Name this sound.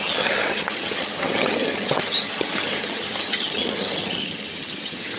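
bird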